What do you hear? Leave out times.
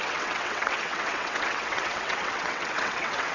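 Large concert-hall audience applauding steadily, a dense unbroken sound of many hands clapping.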